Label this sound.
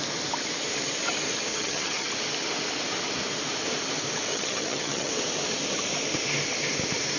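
stream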